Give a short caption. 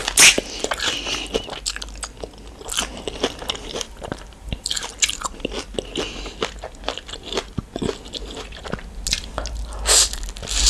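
Corn on the cob being bitten and chewed close to the microphone: irregular crunches as kernels are bitten off the cob, with chewing between.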